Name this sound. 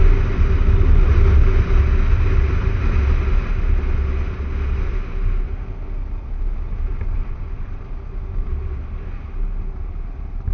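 motorcycle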